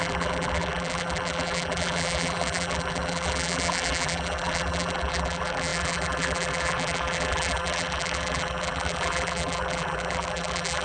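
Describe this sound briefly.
Farm machinery running steadily: a New Holland combine harvesting corn and a John Deere tractor pulling a grain cart alongside it. A constant low engine hum sits under a wide, even rushing noise.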